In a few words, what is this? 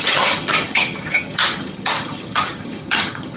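footsteps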